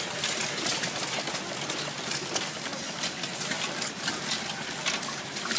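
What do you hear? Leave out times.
Antique hit-and-miss gas engine running.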